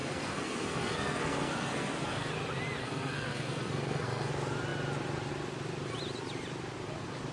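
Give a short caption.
Many short calls that rise and fall in pitch, several overlapping at different pitches, over a steady outdoor hiss.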